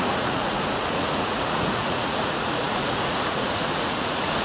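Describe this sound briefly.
Whitewater rapids in an artificial slalom channel: a steady, loud rush of churning water.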